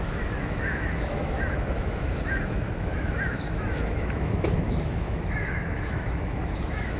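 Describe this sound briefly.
A bird calling repeatedly in short, arching chirps over a steady outdoor background rumble.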